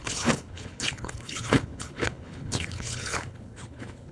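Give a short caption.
Close-miked crunching of powdery molded shaved ice as it is bitten and chewed.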